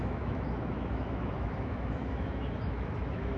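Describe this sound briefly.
Open-air ambience.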